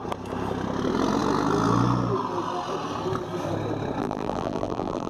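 Diesel engine of a large truck tractor unit rolling slowly past at close range, swelling to its loudest about one and a half seconds in, then settling to a steady run.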